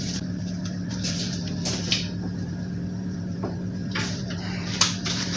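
Steady low hum with a few scattered clicks and knocks of tools being handled and set down on metal.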